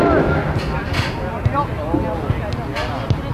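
Players' shouts and calls carrying across a soccer field, starting with a louder burst of voice and noise, and a single sharp thump about three seconds in, such as a ball being kicked.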